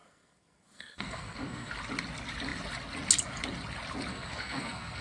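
Steady trickling water sound from a fish-catching game for cats on a tablet, starting about a second in. There is a single sharp click about two seconds later.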